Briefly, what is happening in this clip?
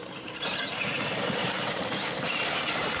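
Battery-powered ride-on toy ATV driving over a leaf-covered dirt trail, its plastic wheels rolling and crunching through dry leaves along with its electric drive.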